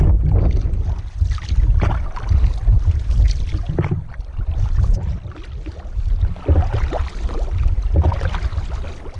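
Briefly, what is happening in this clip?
Canoe being paddled: repeated paddle strokes washing through the water and along the hull, with sharp knocks of the paddle against the gunwale carried through the GoPro's mount, over a low wind rumble on the microphone.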